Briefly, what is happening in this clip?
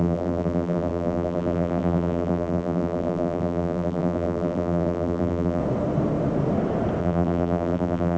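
Steady road and engine rumble inside a moving vehicle's cabin at highway speed.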